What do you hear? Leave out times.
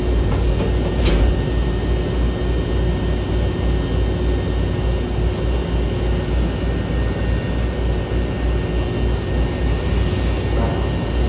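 A train's double sliding passenger door opening at a station stop.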